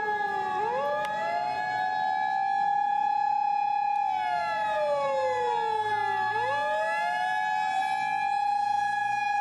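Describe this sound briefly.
Japanese fire-engine sirens on an emergency run.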